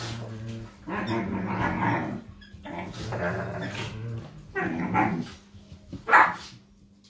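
Irish Wolfhound puppies, about five and a half weeks old, growling and giving high yappy barks as they play-fight, in repeated bursts with a short lull about six and a half seconds in.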